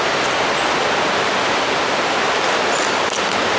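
Steady rushing of a rain-swollen mountain creek running high, with a couple of small clicks near the end.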